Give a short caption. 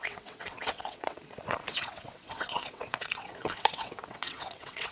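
Close-miked eating: a person biting and chewing food right at the microphone, with a dense, irregular run of sharp crackly clicks.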